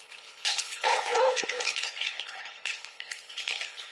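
Fingernails picking at the peel-off seal of a small plastic ranch dip cup: scattered small clicks and crinkles. About a second in comes a louder short whining sound lasting under a second.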